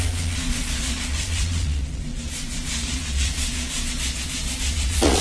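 A white cloth scrubbing back and forth on a painted cinder-block wall, rubbing off writing in repeated strokes. The strokes get louder about five seconds in. A steady low hum runs underneath.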